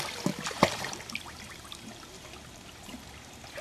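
Water splashing as a small child swims, paddling with her arms. A few sharp splashes come in the first second, then the sound fades to a faint wash of water.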